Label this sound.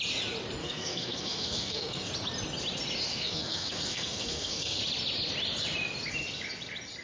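bird ambience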